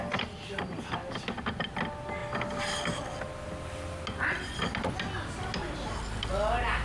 Fu-Ming-Zhai 福鳴齋工藝社 - Customer testing the drumstick
Customer testing the drumstick in the traditional instrument store.
Tainan City, Taiwan